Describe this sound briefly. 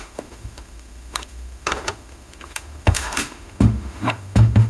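Plaubel Makina 67 medium-format camera being worked by hand after repair: a series of sharp mechanical clicks and snaps.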